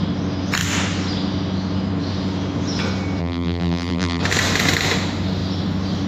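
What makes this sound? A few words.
angle grinder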